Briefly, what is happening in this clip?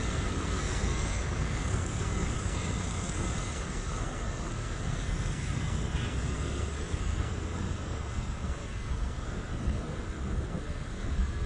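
Steady road traffic heard while riding a bicycle through city streets, under a heavy, uneven low rumble typical of wind buffeting the microphone at riding speed.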